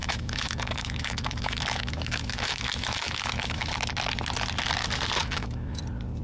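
Clear cellophane wrapper crinkling and crackling as hands open it and pull it off, loudest about halfway through, stopping abruptly near the end.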